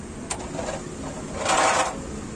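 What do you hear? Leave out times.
Glass and charger plates handled on a metal store shelf.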